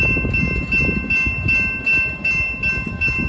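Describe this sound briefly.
Railroad crossing warning bell ringing steadily while the gates lower.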